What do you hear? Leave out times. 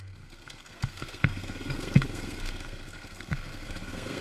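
Honda TRX450ER ATV's single-cylinder four-stroke engine racing on a rough dirt trail, its pitch rising and falling with the throttle.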